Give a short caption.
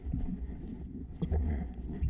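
Muffled underwater sound picked up through an action camera's waterproof housing on a speargun: a low rumble of water moving around the housing.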